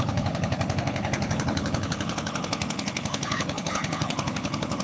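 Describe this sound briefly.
A small engine running steadily with a fast, even rattle.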